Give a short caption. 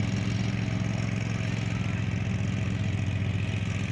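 Cub Cadet Pro Z 154S zero-turn mower's engine running steadily, a low hum that slowly grows fainter as the mower drives away across the grass.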